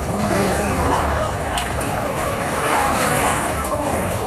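Lake water splashing and trickling in a steady wash.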